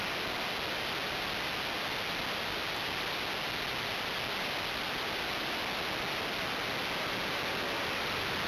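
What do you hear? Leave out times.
Loud, steady rush of airflow and motor noise picked up by a small camera strapped to a Multiplex FunJet Ultra model jet in flight.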